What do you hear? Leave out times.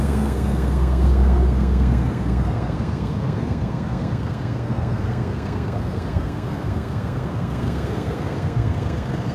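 City street traffic: cars and buses driving past in a steady wash of road noise.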